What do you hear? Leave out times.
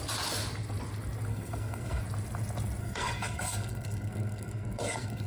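A ladle stirring vegetable broth in a stainless steel pot, with a few scattered clinks and scrapes of metal on the pot over a steady low hum.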